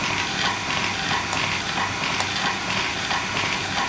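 ProMinent Sigma motor-driven diaphragm dosing pump running steadily under automatic control, a continuous mechanical whir with a few faint light clicks.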